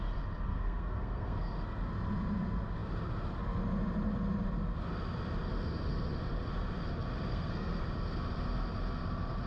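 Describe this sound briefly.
Sodi rental go-kart engine running at racing speed under a camera mounted on the kart, with steady wind and track noise.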